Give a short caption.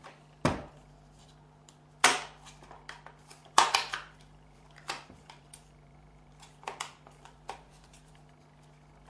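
Hard plastic parts of a Mercedes-Benz W202 automatic gear selector assembly being handled and fitted by hand, giving irregular clicks, knocks and clatters, with a few louder knocks, under a faint steady hum.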